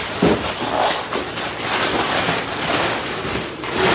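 Gift wrapping and packaging rustling and being handled, on and off, with scattered light knocks.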